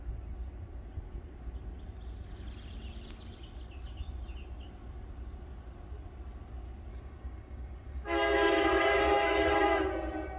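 Norfolk Southern locomotive air horn sounding one long chord of about two seconds, over a low steady rumble.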